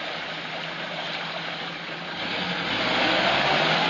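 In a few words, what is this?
SUV engine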